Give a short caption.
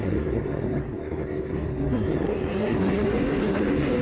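Wind from the flight airspeed rushing over the microphone of a pole-held camera under a tandem paraglider: a steady low rumble that swells and eases.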